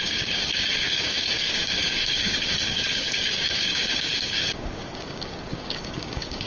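Underwater crackling: a dense, even fizz of tiny clicks that cuts off abruptly about five seconds in, leaving a quieter background with scattered clicks.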